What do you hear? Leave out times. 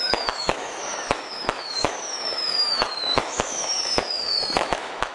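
Fireworks display: a rapid, irregular string of sharp bangs from bursting shells.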